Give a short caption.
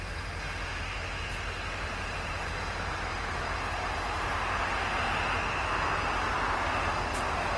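CSX diesel freight locomotives running with a train at low speed.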